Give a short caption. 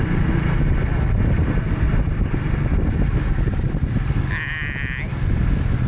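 Small motorcycle running at road speed, its engine a steady hum under heavy wind noise on the microphone.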